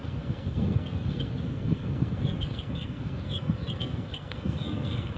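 Short, high, falling bird chirps repeating a few times a second, over the low hum of Asian honeybees (Apis cerana) swarming on a hive frame.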